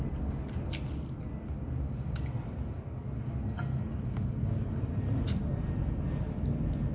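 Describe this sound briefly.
A person chewing fried chicken and rice close to the microphone.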